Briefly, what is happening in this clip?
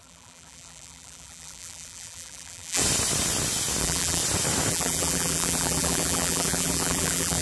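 Aluminium stovetop pressure cooker whistling.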